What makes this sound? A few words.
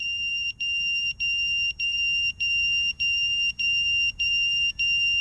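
drone buzzer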